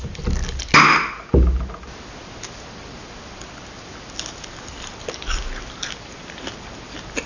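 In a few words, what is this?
bread crust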